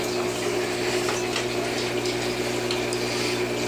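Aquarium equipment running steadily: water bubbling from a curtain of air bubbles rising through the tank, with a steady low electrical hum underneath.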